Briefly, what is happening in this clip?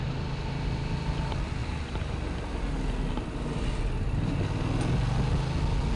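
Yamaha MT-07's 689 cc parallel-twin engine running under way, its note rising and falling with the throttle, over a steady rush of wind noise.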